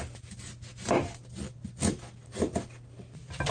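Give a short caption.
Kitchen food-preparation sounds: scattered knocks and clicks of food and utensils being handled.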